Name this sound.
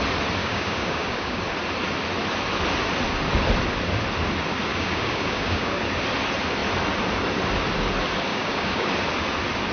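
ocean waves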